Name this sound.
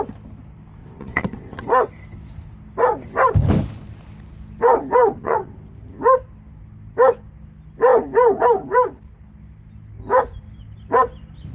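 dog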